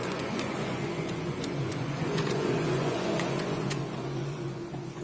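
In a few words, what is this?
mechanical hum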